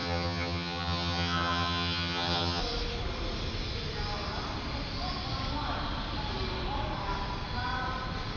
THSR Hsinchu Station, Zhubei, Hsinchu County - In the square
In the square outside the station, Station Message Broadcast sound, Building the sound of construction
Zhubei City, Hsinchu County, Taiwan, 17 January 2017, ~10:00